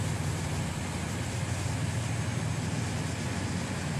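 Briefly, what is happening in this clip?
Steady low drone of a tugboat's diesel engines under way.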